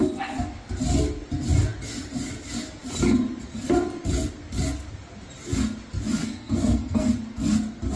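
Repeated scraping strokes at an uneven pace, about one to two a second, as a hand tool is worked along the top of a concrete wall.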